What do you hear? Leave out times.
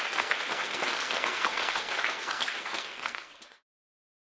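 Audience applauding a poetry reading. The applause is dense and steady, eases slightly.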